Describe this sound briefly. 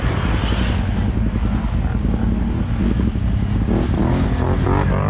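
ATV engines running steadily under load.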